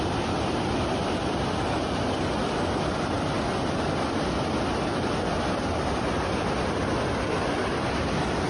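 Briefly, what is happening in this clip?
Clear mountain river rushing over boulders and through small rapids: a steady, even rush of water.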